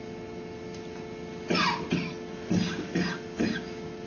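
A person coughing, five short coughs in two quick groups in the second half, over a faint steady hum.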